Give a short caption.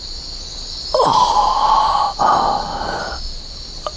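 A man gasping and groaning in pain.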